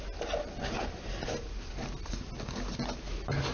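Small cardboard boxes being handled on a table: a lid rubbing as it slides onto a box, a few light taps, then a couple of louder knocks near the end as the shipping box is picked up and set down.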